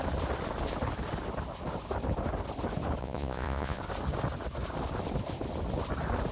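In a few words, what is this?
noise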